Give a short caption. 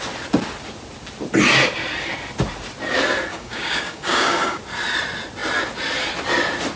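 Heavy, laboured breathing of a man doing burpees without rest.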